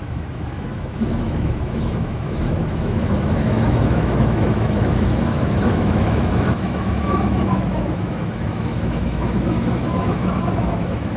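Toyota Fortuner engine running through its stock exhaust, heard at the tailpipe. The sound gets louder from about one and a half seconds in and then holds steady.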